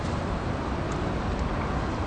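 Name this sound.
traffic noise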